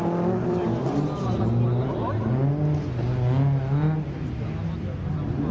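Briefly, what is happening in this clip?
Classic rally car engines revving hard on a dirt stage, the pitch climbing and dropping again and again through gear changes and lifts off the throttle.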